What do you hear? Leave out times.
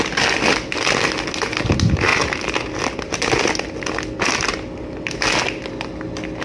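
Plastic snack packet of puffed crackers crinkling as hands turn it over and squeeze it, in irregular bursts.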